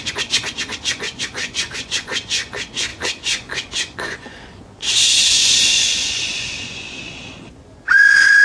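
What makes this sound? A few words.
train imitation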